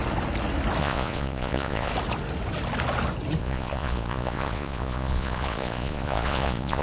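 Shallow river water running and trickling, with light splashing close by.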